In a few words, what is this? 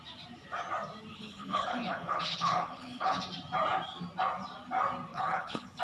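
dog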